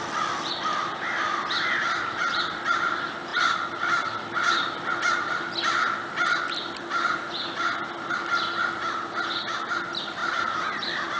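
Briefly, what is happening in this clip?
A flock of crows cawing, many calls overlapping without a break.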